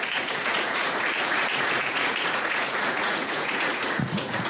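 Audience applauding, a dense crowd of clapping that tails off near the end.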